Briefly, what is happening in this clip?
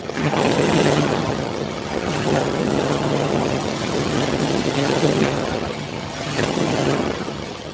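Ocean surf with waves breaking and washing in one after another.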